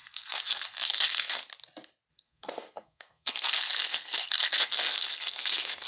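Foil wrapper of a trading card pack crinkling in the hands as it is opened, in two spells with a near-silent pause of about a second and a half between them.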